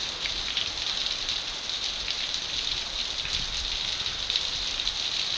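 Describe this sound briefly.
Heavy rain falling on a brick-paved courtyard: a steady hiss of rain with many small drop ticks through it.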